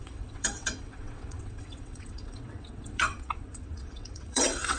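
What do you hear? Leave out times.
Metal spoon stirring a thick oat and vegetable mixture in a stainless steel saucepan, clinking against the pot a few times.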